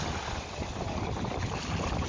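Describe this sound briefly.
Wind buffeting the microphone over small waves lapping and washing up the sand at the water's edge.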